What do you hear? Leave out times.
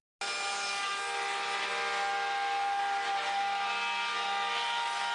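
Multi-spindle CNC wood router running, its spindles whining steadily over the hiss of the bits cutting into the wooden statue blanks.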